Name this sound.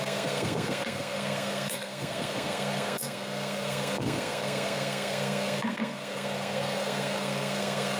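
grater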